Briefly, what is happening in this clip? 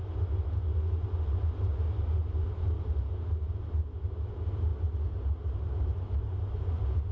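Bombardier Dash 8 Q400's Pratt & Whitney PW150A turboprop engine and six-bladed propeller running at low power while taxiing, heard inside the cabin: a loud, steady low rumble with a steady hum above it.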